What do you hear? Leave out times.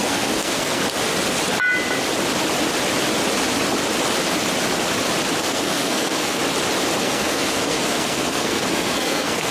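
Rushing water of a rocky mountain stream, a steady even noise.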